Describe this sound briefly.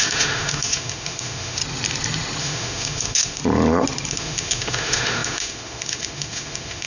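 Irregular small hard-plastic clicks and taps as a M.A.S.K. action figure is handled and fitted onto the seat of a Kenner M.A.S.K. Firecracker toy motorcycle.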